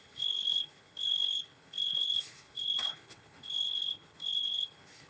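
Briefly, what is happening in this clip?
Tree cricket stridulating with its wings raised.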